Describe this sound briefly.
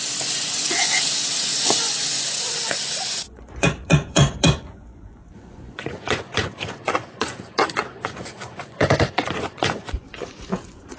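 Cod fillets sizzling steadily in oil in a frying pan.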